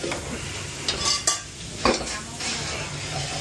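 Food frying in hot oil, a steady sizzle, with a few sharp metal clinks of pans and utensils near the middle.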